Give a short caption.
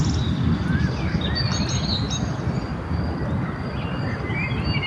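Small birds chirping and calling on and off, faint, over a steady high thin trill and a low background rumble.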